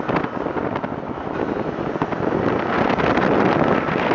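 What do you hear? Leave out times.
Snowmobile riding at speed: a dense engine and riding noise.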